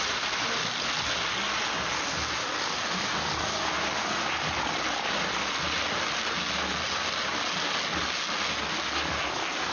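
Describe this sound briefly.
Jute rope-making machinery running in production: a steady, continuous mechanical din of motors and rotating twisting heads, with an uneven low rumble beneath a dense rushing noise.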